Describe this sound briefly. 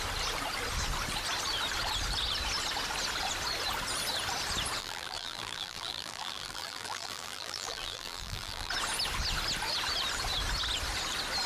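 Shallow water lapping and trickling against the rocks at the shore, a steady splashy hiss with irregular low rumbles underneath.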